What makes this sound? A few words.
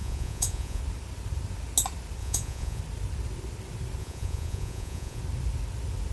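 computer mouse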